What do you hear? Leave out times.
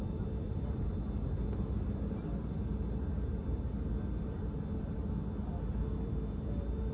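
Cabin noise of a Boeing 717-200: a steady low rumble from its rear-mounted Rolls-Royce BR715 turbofans at low power.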